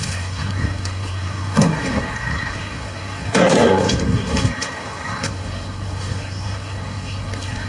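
A loud metallic clang about three and a half seconds in, ringing for about a second, from an empty metal oil tin put down on the ground, with a smaller knock a couple of seconds before it. A low steady hum runs underneath.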